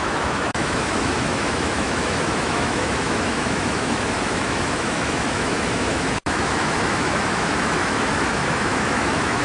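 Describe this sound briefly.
Waterfall: a steady rush of whitewater pouring over a rock ledge and falling.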